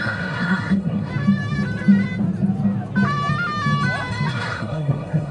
Place Jemaa El Fna, Marrakech, Maroc - Place Jemaa El Fna in the afternoon
During the day, snake charmers, people who shows their monkey, women who put henna on your hands, are in the place
Marrakesh, Morocco, 27 February 2014